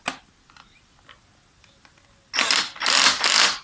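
Black & Decker cordless drill-driver driving a screw into a plastic drill housing. Near the end it runs in three short bursts, its torque clutch clicking as the screw reaches the set tightness.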